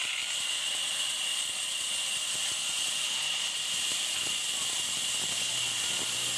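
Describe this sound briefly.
Large band saw running steadily while ripping a rough log lengthwise, a loud sawing noise with a steady high tone from the blade.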